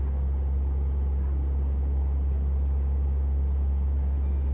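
Class 142 Pacer diesel railcar heard from inside the carriage on the move: its underfloor Cummins diesel engine and running gear give a loud, steady, deep drone, with rail running noise and a few faint rattles over it.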